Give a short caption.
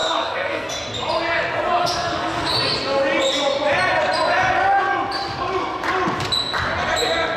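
Live basketball game sounds in a large gym: a basketball bouncing on the hardwood court, short high sneaker squeaks, and players and spectators shouting and talking, echoing in the hall.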